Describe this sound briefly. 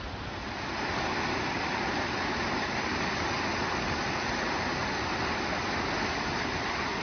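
Muddy flash-flood water rushing down a desert river wash: a steady, noisy rush with wind rumbling on the microphone.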